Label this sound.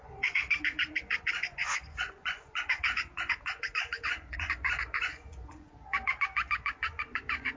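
francolin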